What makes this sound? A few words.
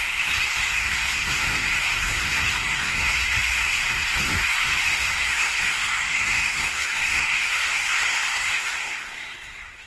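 power drill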